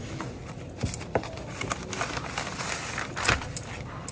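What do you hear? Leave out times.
Paper being handled, crinkling and rustling irregularly, with scattered light clicks and taps.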